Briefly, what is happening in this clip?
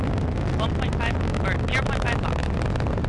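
ULA Vulcan rocket in powered ascent, its BE-4 methane engines and solid rocket boosters firing: a loud, steady low rumble with continual crackling.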